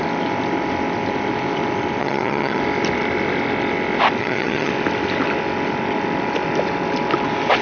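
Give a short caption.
A steady mechanical hum with a few fixed tones in it, over a constant wash of noise, as from a running pump or similar machinery.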